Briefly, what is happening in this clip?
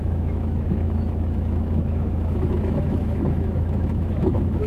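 Car engine running with a steady low hum in slow, stop-and-go street traffic.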